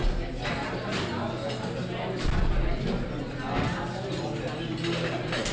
Schwäbisch Gmünd, Deutschland - Mensa
University of Design, Lunch Break in the Mensa